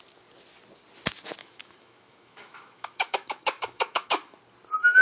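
A fast run of sharp clicks, about ten a second, lasting over a second. Then, near the end, a Shih Tzu puppy gives a short high whimper that falls in pitch.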